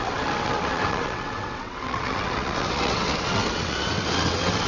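A red London double-decker bus passes close alongside, its engine running with a faint whine that rises slowly, over steady roundabout traffic noise.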